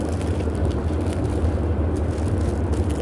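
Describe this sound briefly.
Plastic packaging crinkling and rustling in irregular crackles as it is handled, over a steady low hum.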